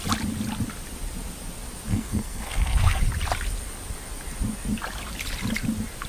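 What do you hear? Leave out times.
Water splashing and sloshing in irregular bursts as bare feet wade and hands grope through a shallow muddy ditch, catching fish by hand.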